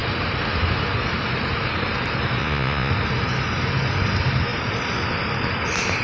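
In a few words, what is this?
car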